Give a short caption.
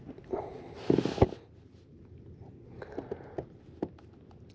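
Water sloshing and splashing around a snook held by the jaw at the waterline while it is revived for release, in irregular bursts as the fish works its gills and kicks its tail, with a few sharp clicks.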